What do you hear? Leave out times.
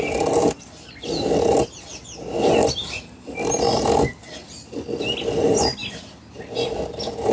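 ESEE RB3 knife blade shaving curls down a soft pine stick to make a feather stick.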